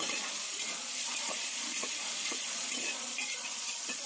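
Chopped onions, dried red chillies and curry leaves sizzling in hot oil in an aluminium pressure cooker, stirred with a flat metal spatula that scrapes and clicks on the pan bottom about twice a second.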